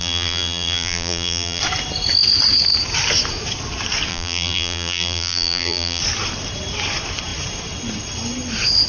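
Insects calling in overgrown vegetation: a steady high-pitched drone, with repeated trains of rapid chirps and intermittent buzzing trills over it.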